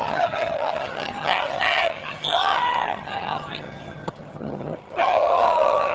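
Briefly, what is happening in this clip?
Players and spectators shouting across a floodlit football pitch.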